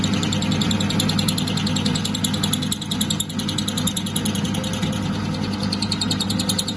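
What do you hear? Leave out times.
Myford lathe running under power with a milling cutter in the chuck cutting a metal hitch bracket on the mini mill attachment. A steady motor and gear hum carries through.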